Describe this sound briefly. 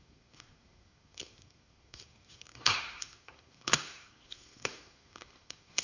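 Slime being squeezed by hand out of thin plastic piping bags: the plastic crinkles and the slime gives crackly, clicky squishes as it is pressed and folded. The crackling comes in spells.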